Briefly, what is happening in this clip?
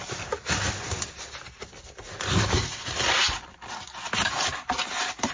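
A cardboard shipping box is opened by hand.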